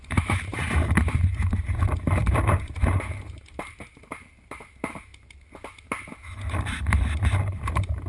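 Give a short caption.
Paintball markers firing. Scattered pops come first.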